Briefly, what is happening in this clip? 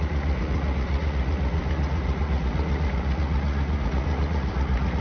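Farm tractor engine running steadily at a low, even pace while towing a flatbed wagon loaded with a heavy stationary steam engine, heard close from the tractor.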